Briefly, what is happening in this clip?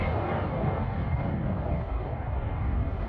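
A McDonnell Douglas MD-11 freighter's jet engines running loud as it moves along the runway.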